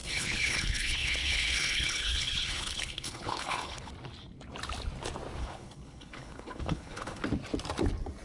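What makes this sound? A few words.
fishing tackle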